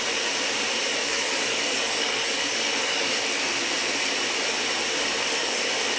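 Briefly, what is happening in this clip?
Countertop blender running steadily on speed setting one, with a constant whine, mixing a thick base of full-fat coconut milk, peanut butter and honey.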